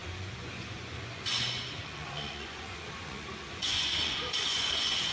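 Loaded barbell with iron plates clanking once about a second in, then dropped from overhead onto the rubber floor: a loud crash a little past the middle, a bounce just after, and the plates ringing on the sleeves.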